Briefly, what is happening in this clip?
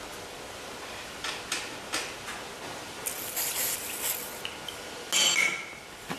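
Light metallic taps and scrapes of a tool working inside an aluminium helicopter tail boom through an inspection hole.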